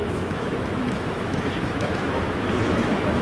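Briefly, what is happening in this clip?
Footballs being kicked and juggled on a grass pitch: short sharp thuds scattered irregularly, over background voices.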